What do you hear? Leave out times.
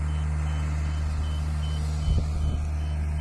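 Boatyard travel lift at work.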